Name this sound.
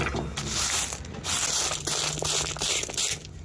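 broom sweeping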